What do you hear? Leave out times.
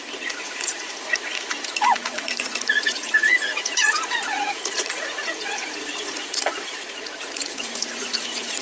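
Mukbang eating sounds: wet chewing of instant noodles, with a metal spoon and fork clinking and scraping on a glass plate in scattered sharp clicks.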